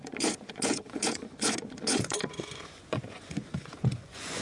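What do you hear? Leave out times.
Screwdriver undoing self-tapping screws from a plastic trim panel.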